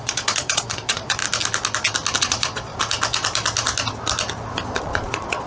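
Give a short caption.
Paper sachet of ground black pepper tapped with a finger to shake pepper out over the bowl.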